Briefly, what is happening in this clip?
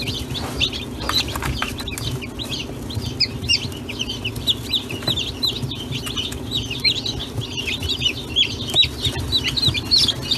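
Newly hatched chicks peeping together in a brooder: a dense, continuous stream of short, high cheeps, each falling slightly in pitch. A low steady hum runs underneath, with a few sharp clicks.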